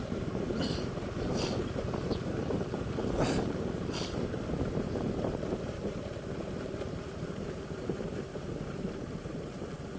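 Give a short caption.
Steady engine rumble and travel noise from a moving vehicle.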